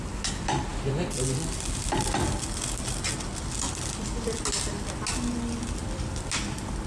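Spaghetti in bolognese sauce sizzling in a skillet over a gas flame while it is stirred and tossed with tongs, with sharp clicks of the tongs against the pan.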